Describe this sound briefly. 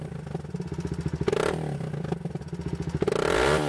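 Suzuki DR 350 single-cylinder four-stroke engine being revved on the stand.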